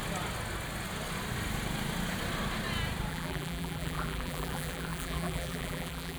國慶黃昏市場, Banqiao Dist., New Taipei City - Evening market
in the Evening market, Traffic sound
30 April, 17:03